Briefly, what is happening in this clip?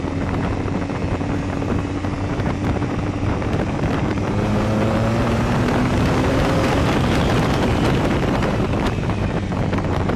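Honda motorcycle engine running at road speed, with wind noise over the microphone.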